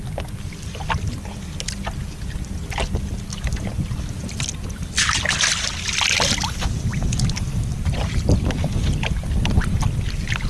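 Wind rumbling steadily on the microphone over water lapping against a small boat's hull. About five seconds in comes a short splash and swish of water as hands pull a clump of sea grapes from the sea.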